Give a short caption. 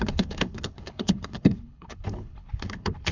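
Clattering and knocking of gear being handled on a fishing kayak's deck.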